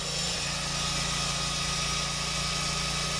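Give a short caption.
A Lucas Mill's engine running steadily under load, driving a chainsaw bar and chain through a large log to mill a wide slab. The chain cuts the wood with a steady, high-pitched rasp over the engine note.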